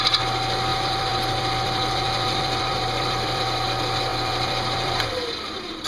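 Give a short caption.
Metal lathe running with its faceplate spinning, a steel crankshaft mounted between centers.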